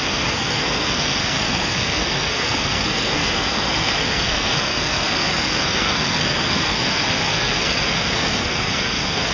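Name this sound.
floodwater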